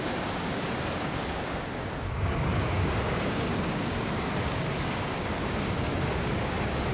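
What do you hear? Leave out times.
Shinkansen bullet trains passing non-stop through a station at high speed: a loud, continuous rushing of air and wheels.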